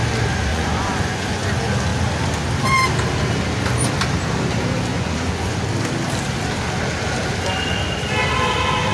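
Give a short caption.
Steady city street traffic noise heard from a moving bicycle.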